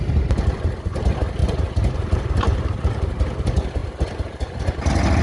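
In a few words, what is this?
motorcycle engine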